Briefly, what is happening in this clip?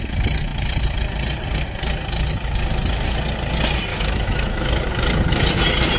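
Mahindra tractor's diesel engine running steadily under load as it pulls a cultivator through stony soil.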